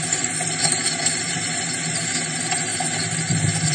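Rain falling on a waterlogged field, recorded on a phone: a steady hiss with scattered small ticks, and a low bump near the end.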